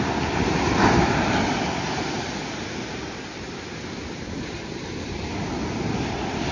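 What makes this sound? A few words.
ocean waves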